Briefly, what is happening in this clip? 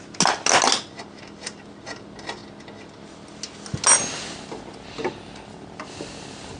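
Irregular metallic clicks and clinks of a wrench on the bolts of a Harley-Davidson Dyna's rear belt guard and of the guard being handled as it is worked loose.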